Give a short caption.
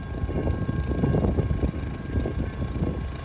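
Wind buffeting the microphone, an irregular low rumble.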